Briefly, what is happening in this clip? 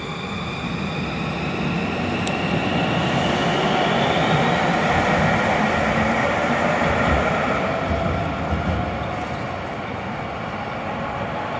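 Low-floor electric tram pulling away from the stop and accelerating, its traction motors giving a whine that rises in pitch over a rumble of wheels on rails.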